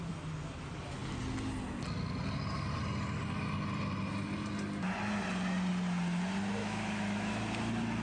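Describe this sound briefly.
Supercar engines revving and accelerating hard across several edited clips: a Lamborghini Aventador's V12 rising through the revs again and again as it pulls away.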